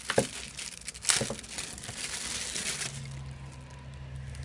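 Clear plastic wrapping crinkling and rustling in irregular spurts as hands pull it off a power adapter and cable. A low steady hum comes in about two and a half seconds in.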